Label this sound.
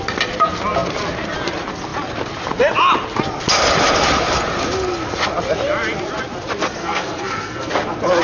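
softball bat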